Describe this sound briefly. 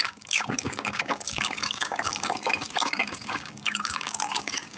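Close-miked slurping of wide, slippery glass noodles (뉴진면) and flat noodles out of malatang broth, with wet chewing, many short slurps and smacks in a steady run.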